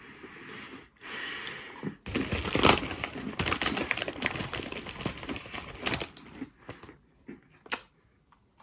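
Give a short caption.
Close-up crunching and chewing of a Cinnamon Bun Oreo cookie, in many quick irregular crunches.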